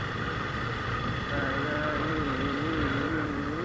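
Motorcycle riding at a steady pace: engine and wind rumble. About a second in, a wavering pitched tone joins it.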